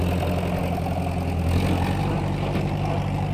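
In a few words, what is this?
tractor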